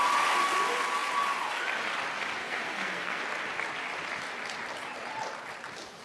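Audience applause, fading steadily and dying out near the end.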